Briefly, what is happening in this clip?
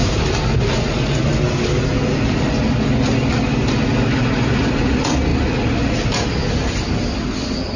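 Hydraulic elevator car in motion, with a steady low rumble.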